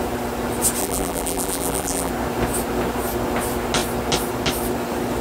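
Chalk rubbed in quick back-and-forth strokes over the back of a sheet of paper, faint and scratchy, with a few light clicks about two-thirds of the way through.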